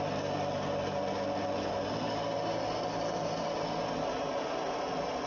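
Washer-dryer's drying fan, a small shaded-pole blower motor, running with a steady whir. It runs normally and is no longer noisy, its fault repaired.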